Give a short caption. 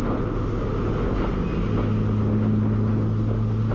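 Sports car engine and road noise heard inside the cabin while driving.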